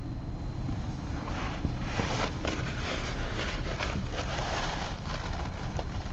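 A watercolor paintbrush tapping and scrubbing against a hard surface: a run of quick clicks and scratches starts about a second in, is busiest in the middle, and thins out near the end.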